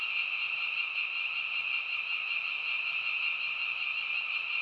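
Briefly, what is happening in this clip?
Dense chorus of frogs calling continuously, a steady unbroken drone of calls at a few stacked pitches.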